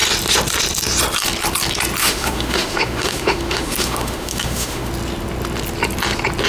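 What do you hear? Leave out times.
Close-up biting, crunching and chewing of thin-battered fried chicken: scattered sharp crackles.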